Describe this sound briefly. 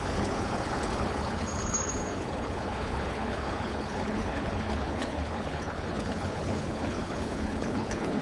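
Street traffic noise: cars driving past on a wet road, a steady wash of engine and tyre sound.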